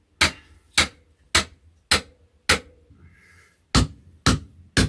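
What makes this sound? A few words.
hammer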